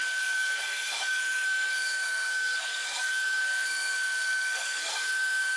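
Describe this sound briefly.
CNC router spindle running at a steady high whine, with the hiss of dust extraction, while an engraving bit cuts a crosshatch pattern into a wooden block.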